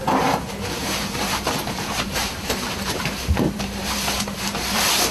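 Rustling and handling of a backpack and a padded camera pouch, with small clicks, a soft thump about three and a half seconds in and a longer rustle near the end.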